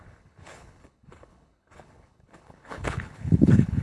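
Footsteps on loose volcanic sand and stones: a few faint steps at first, then louder, rougher steps from about three seconds in.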